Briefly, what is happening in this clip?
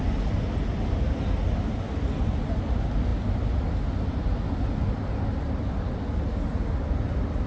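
Steady low rumble of city traffic, with no distinct events, and indistinct voices mixed in.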